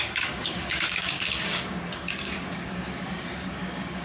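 A woman laughing breathily, mixed with a quick run of small clicks and rattles over the first two seconds. After that only a faint steady hum remains.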